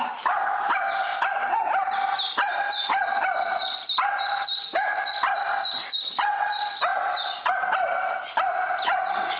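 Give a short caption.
Small terrier barking and yipping over and over, short pitched barks following one another almost without pause.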